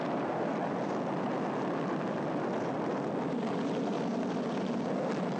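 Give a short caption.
Saturn V rocket's five F-1 first-stage engines at ignition and liftoff: a steady, dense rumble that holds at an even level.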